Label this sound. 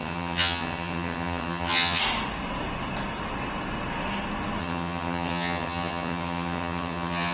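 handling noise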